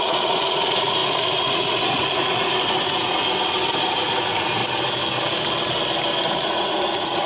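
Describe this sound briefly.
Accurascale Class 37 model locomotive's factory-fitted DCC sound decoder playing the diesel engine sound through its onboard speaker as the model runs past.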